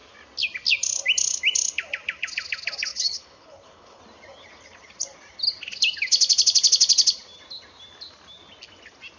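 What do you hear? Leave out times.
Common nightingale singing: a run of varied phrases of rapid repeated notes and rattling trills.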